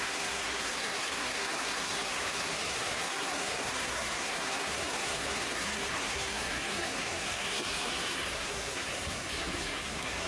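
Small ocean waves breaking and washing over shallow water, a steady rush of surf with a brief surge about seven and a half seconds in.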